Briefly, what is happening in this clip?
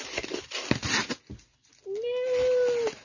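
Packaging being crinkled and torn by hand while a package is unwrapped: a long run of irregular rustles, crackles and tearing.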